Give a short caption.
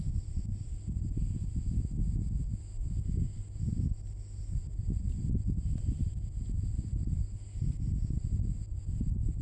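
Low, irregular rustling and bumping of hands working yarn and a crochet hook close to the microphone, over a steady faint high whine.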